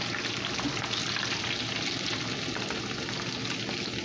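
Fish frying in a pan of hot oil: a steady sizzle with many small crackles and pops.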